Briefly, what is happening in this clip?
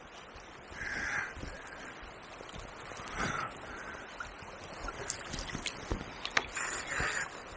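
Fast river water running, with a few loud splashes from a hooked barbel thrashing near the surface. A bird calls briefly now and then.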